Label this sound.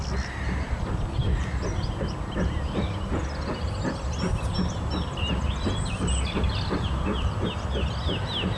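birds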